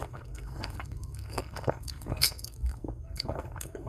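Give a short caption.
A man chewing a mouthful of rice and menudo soup, heard up close.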